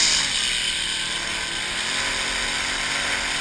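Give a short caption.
String trimmer motor running steadily as it cuts grass at the lawn edge.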